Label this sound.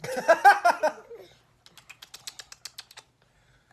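voice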